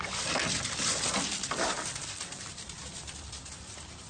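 Footsteps crunching on loose gravel, a few quick steps about half a second apart that fade after the first couple of seconds.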